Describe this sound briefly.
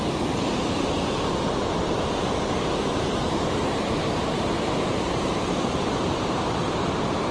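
Water pouring over a low concrete spillway dam: a steady, even rushing.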